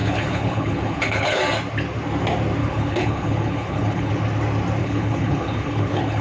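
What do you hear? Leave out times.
Kitchen utensils clattering.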